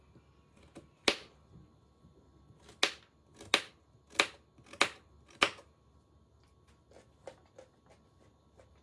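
A series of sharp knocks in a small room: one loud strike, then five more about two-thirds of a second apart, followed by fainter clicks.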